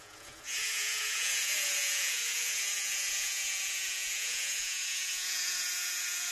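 BMX rear hub's freewheel buzzing as the rear wheel spins, its clicks running together into one continuous, loud, high buzz. A few faint ticks come first, the loud buzz sets in about half a second in, and it cuts off suddenly near the end.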